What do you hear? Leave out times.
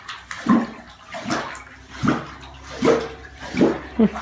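Rainwater sloshing and splashing across a flooded tile floor as a floor squeegee pushes it along, in a series of short sloshes.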